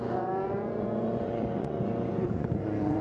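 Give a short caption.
Naturally aspirated Mazda RX-7 FC3S's 13B rotary engine revving up and down again and again while the car drifts, its rear tyres squealing and skidding on the asphalt.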